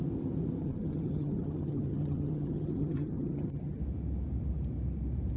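Steady low rumble of an airliner's engines and airflow, heard inside the passenger cabin. About two-thirds of the way through, the deepest part of the rumble grows stronger and steadier.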